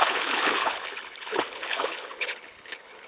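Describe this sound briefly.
Water splashing and sloshing as a barbel caller rod (roepstok) is worked in the river to call sharptooth catfish.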